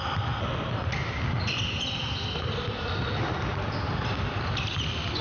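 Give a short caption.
Basketballs bouncing on a hardwood gym floor, with short high sneaker squeaks now and then, echoing in a large gym.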